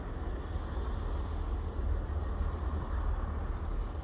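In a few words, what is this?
train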